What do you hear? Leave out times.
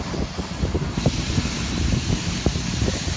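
Steam-hauled passenger train running, heard from an open coach: wheels rumbling and clicking on the rails with wind on the microphone.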